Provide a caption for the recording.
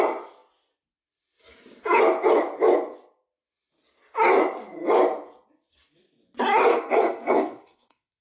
Sound effects > Animals
A dog barking and yipping. Performed by Jasper, the Judy family's dog.